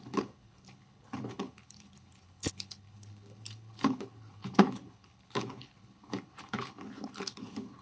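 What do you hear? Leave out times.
Wet, foamy soap squeezed and kneaded by hand in a plastic bowl of soapy water.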